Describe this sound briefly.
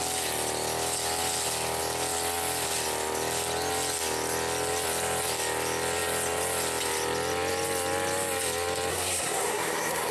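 Backpack brush cutter's small engine running steadily at high revs, its pitch wavering slightly up and down as the cutting head is swept through grass and weeds.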